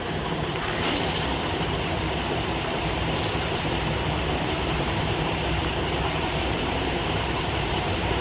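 Steady low rumbling background noise, with a few faint soft rustles of a hand working damp maize flour and water in a steel bowl.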